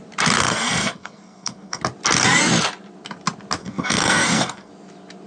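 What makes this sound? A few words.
impact driver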